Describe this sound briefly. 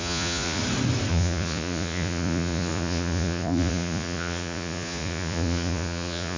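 Tap running a thin stream into a full bathtub, a steady pouring of water. A few sharp knocks and louder splashes and sloshing come as a person moves and sits down in the water.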